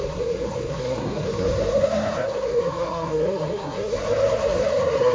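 FPV quadcopter's electric motors and propellers whining, heard from the drone's own onboard camera. The pitch bends up and back down about one and a half seconds in, steps up about three and a half seconds in, and sags near the end as the throttle changes.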